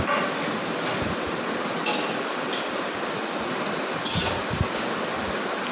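Light clicks and rustles of hands handling a small plastic container, over a steady hiss of room noise; the loudest click comes a little past four seconds in.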